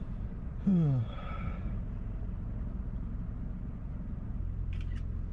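Steady low hum of a car idling inside its cabin, growing a little louder near the end. About half a second in, a short voice sound falling in pitch cuts across it.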